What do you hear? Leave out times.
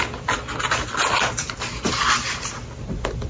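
Handling noise from a homemade cardboard-and-wood percussion rifle prop: scattered clicks, taps and scraping rustles as it is handled and worked through a loading drill.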